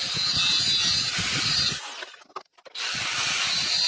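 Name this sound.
metal file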